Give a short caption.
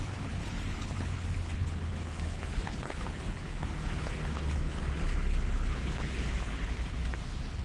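Drizzle falling steadily, an even hiss of light rain on leaves, grass and paving, with a few sharp ticks of single drops.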